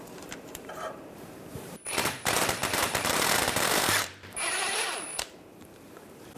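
Cordless brushless impact wrench hammering a 14 mm bolt loose from the CV axle's flange at the rear differential, a loud rapid rattle lasting about two seconds, then running again more quietly for about a second.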